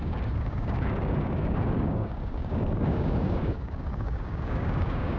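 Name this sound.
wind noise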